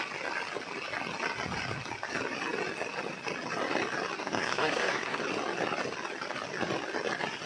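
Heavy rain falling on a cotton field: a steady, even hiss.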